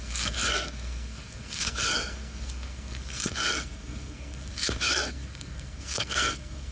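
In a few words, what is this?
knife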